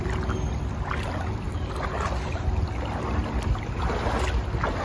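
Creek water sloshing and splashing irregularly around the legs of someone wading through a shallow, stony stream, over a steady low rumble.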